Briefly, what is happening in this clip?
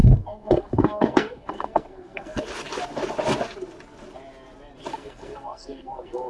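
Aluminium briefcase being handled on a table: a scrape as it is slid.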